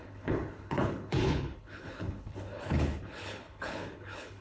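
Hands and feet thumping on a stone tile floor during two-pump burpees, several impacts with hard breathing between them; the loudest lands about one and a half seconds in.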